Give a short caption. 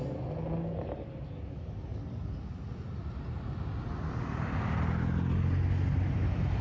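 Cars taking off hard one after another, each engine revving up with a rising pitch as it pulls away, with a steady low engine rumble between the runs.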